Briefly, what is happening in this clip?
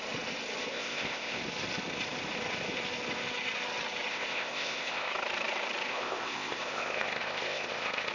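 Eurocopter EC135 helicopter lifting off and climbing away: steady turbine and rotor noise with a thin steady whine.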